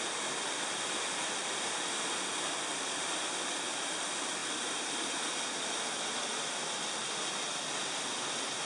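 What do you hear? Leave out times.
Waterfall: a steady, unbroken rush of water falling and splashing into a pool.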